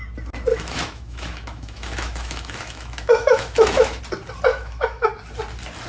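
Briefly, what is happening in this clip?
Plastic bag crinkling and rustling as a cat wriggles with its head stuck inside it.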